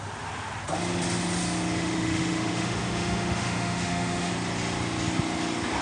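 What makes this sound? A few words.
car wash dryer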